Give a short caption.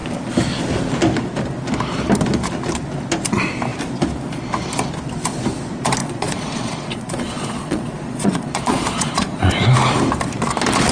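Scattered clicks, taps and rattles of hands working a snagged wiring loom and parts loose in a truck's engine bay.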